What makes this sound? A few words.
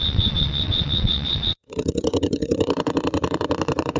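insects, motor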